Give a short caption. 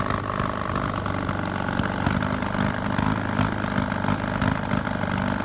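McCulloch drone engine, a flat-four two-stroke, running with no mufflers on its open exhaust while turning a wooden pusher propeller.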